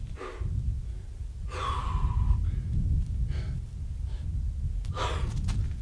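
A climber breathing hard with effort, four or five sharp exhalations, one about one and a half seconds in voiced as a short gasp, over a steady low rumble.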